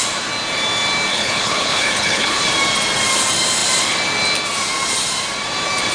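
Steady workshop machinery noise with faint high whining tones that waver slightly, and a few brief rises of high hiss.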